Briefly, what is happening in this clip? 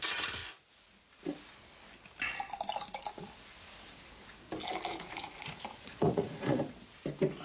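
A bottle of beer opened and poured into a glass, with glasses and bottles clinking and knocking on a wooden table.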